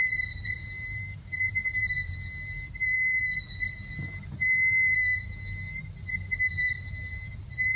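Otari reel-to-reel tape recorder running, with a high-pitched squeal from inside the machine that swells and fades about every second and a half over a low motor rumble. The squeal is an unwanted mechanical noise from the running transport.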